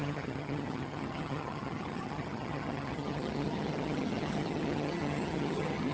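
Steady low noise of busy multi-lane city road traffic: cars, buses and motorbikes running together with no single vehicle standing out.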